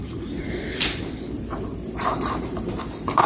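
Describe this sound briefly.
Gloved hands handling the plastic parts of a Renault Megane II steering-column switch and airbag clock spring: scattered light plastic clicks and rustling.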